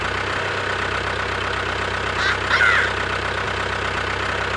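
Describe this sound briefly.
Tractor engine running steadily at an even idle.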